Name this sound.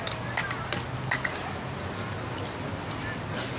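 outdoor ambience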